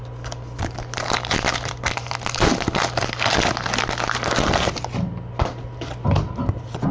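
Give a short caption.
Wrapper of a Contenders football card pack being torn open and crinkled.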